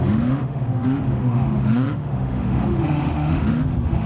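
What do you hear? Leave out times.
Several 2-litre rear-wheel-drive banger race cars' engines revving hard at once, pitch rising and falling again and again, as the cars shove against each other in a pile-up.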